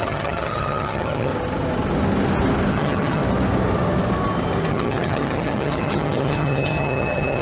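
Steady engine and road noise of a city bus heard from inside the cabin, with faint high whining tones over it, more of them near the end.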